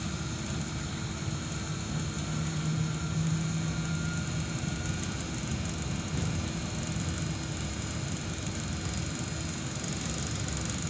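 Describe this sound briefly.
Solaris Trolino 12 trolleybus in motion, heard from inside the passenger cabin: a low rumble and a steady hum.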